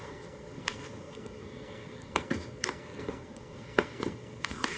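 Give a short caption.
A stiff cardboard album box and its paper insert handled by hand as it is opened.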